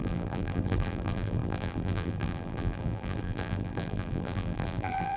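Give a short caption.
Train hauled by GWR 4575 Class 2-6-2T steam locomotive no. 5526 running along, heard from a coach window, with a steady rumble and a clickety-clack of wheels over the rails.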